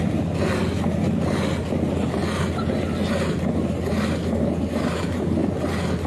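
Milk squirting from a cow's teats into a steel bucket of frothy milk as it is milked by hand, a hissing squirt about twice a second.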